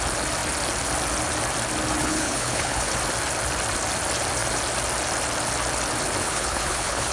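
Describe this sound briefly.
Chicken drumsticks sizzling in a pan of bubbling sauce: a steady, even hiss.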